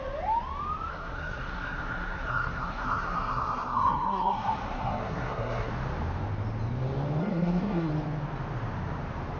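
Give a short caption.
Emergency vehicle siren in a slow wail.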